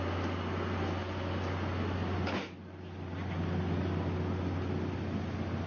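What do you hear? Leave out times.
Steady low mechanical hum inside a 14 series passenger coach, from the coach's onboard running equipment.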